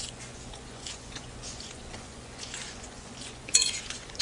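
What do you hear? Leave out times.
Close-miked chewing of a spinach and chicken salad: soft, wet crunching and mouth clicks.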